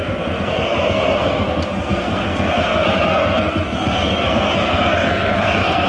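Football stadium crowd: a steady din of fans, with chanting that swells and fades.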